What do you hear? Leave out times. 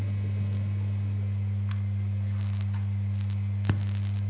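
Steady low electrical mains hum from the band's amplifiers and PA between songs.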